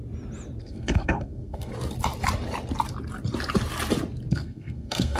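A pit bull chewing and crunching raw food in irregular bites, with louder crunches about two seconds in and again near the end.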